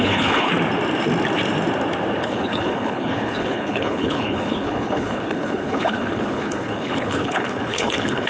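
Lake water lapping and sloshing beside a small boat. There is a loud thump just after the start, and a cluster of sharp splashes near the end as a hooked fish thrashes at the surface.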